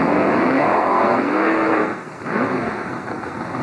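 Drag-racing motorcycle engine revving: a long rev that climbs and falls back, a brief dip about two seconds in, then a shorter blip of the throttle.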